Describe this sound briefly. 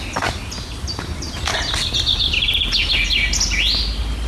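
Songbirds chirping and singing faintly.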